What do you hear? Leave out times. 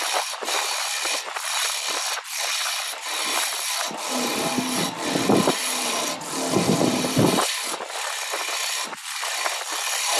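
A hand-held turning chisel cutting a spinning wooden blank on a wood lathe: a steady scraping hiss with many sharp, irregular ticks.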